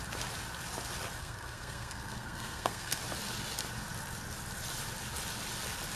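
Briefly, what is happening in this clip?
Ginger leaves and stalks rustling as they are gripped and pulled about, with a handful of sharp clicks and snaps from a small garden tool working at the pot.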